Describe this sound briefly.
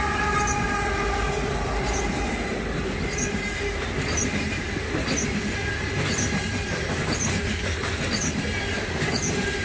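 Diesel freight locomotives hauling a loaded coal train approach and pass.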